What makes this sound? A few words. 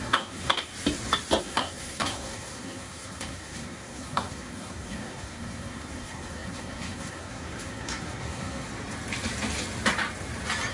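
wok frying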